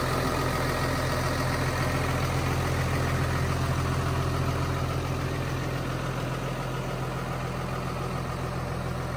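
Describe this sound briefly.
New Holland T7.200 tractor's six-cylinder diesel engine idling steadily with a low, even hum.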